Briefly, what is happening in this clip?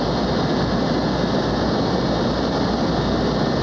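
Steady aircraft engine noise with a constant low hum underneath, holding at one level without rising or falling.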